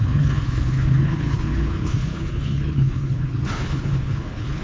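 A steady low rumble with a faint hiss over it, and one brief scrape a little past halfway.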